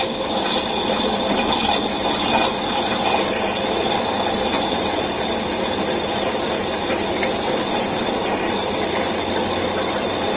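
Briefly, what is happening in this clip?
Miele Professional PW6055 washing machine filling with water during its prewash.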